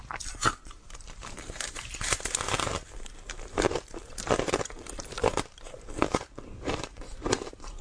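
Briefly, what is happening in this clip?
Close-miked ice eating.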